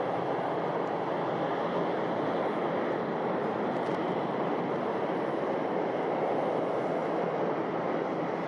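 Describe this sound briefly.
Jet engines of a Boeing 787-8 Dreamliner on landing approach, a steady rushing roar that holds level.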